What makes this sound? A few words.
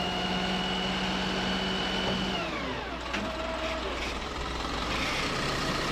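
garbage truck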